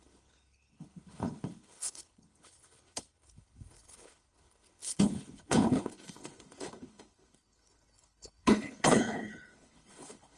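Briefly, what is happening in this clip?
Steel wheelbarrow being pushed over rough, grassy ground, its tray and load of loose oil palm fruitlets rattling and clinking.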